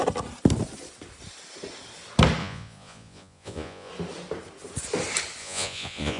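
A few thumps and knocks from a cordless impact driver and the camera being handled, the loudest about two and a half seconds in, with no motor running.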